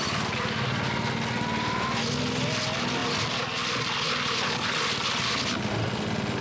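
Petrol lawnmower engine running steadily with a rapid low pulsing. A spraying hiss lies over it from about two to five and a half seconds in.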